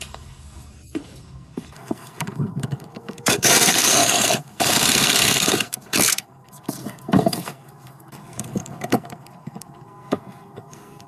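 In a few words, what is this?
power tool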